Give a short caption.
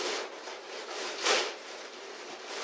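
Fabric of a pop-up camouflage tent blind rustling and swishing as it is handled, collapsed into a bundle and stuffed into its carry bag.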